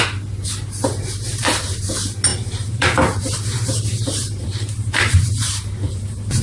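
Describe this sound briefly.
Wooden rolling pin rolling out a roti on a round board: faint rubbing with a few light, scattered knocks, over a low steady hum.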